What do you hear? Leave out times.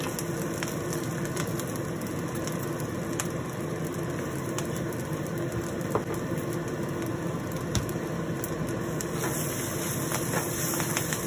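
Fried rice being stir-fried in a wok: a spatula scraping and turning the rice against the pan with a light sizzle over a steady hum.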